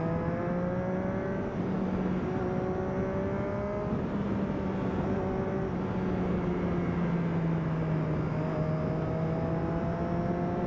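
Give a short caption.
Motorcycle engine running under way with steady wind and road noise.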